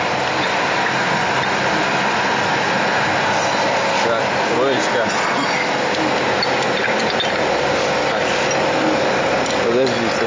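Steady factory machinery noise, an even hum with several steady tones, with faint voices briefly about four to five seconds in and again near ten seconds, and a few light clicks.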